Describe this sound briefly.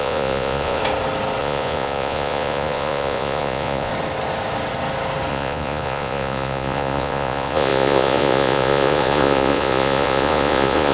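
A small engine running steadily with a constant hum.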